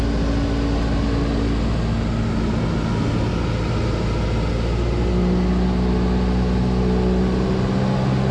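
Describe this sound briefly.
Cessna 172's piston engine and propeller running steadily, heard from inside the cockpit.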